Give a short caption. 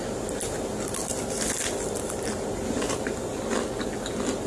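Close-up chewing of crunchy chicken tenders.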